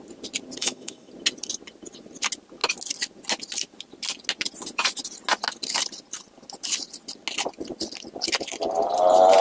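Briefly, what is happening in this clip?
Scattered clicks, taps and light scrapes of a metal ruler and fingers working a strip of soft clay on a wooden board.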